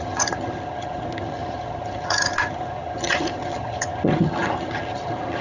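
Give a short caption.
Metal moped wheel hub handled in gloved hands: scattered light clicks and clinks of its parts.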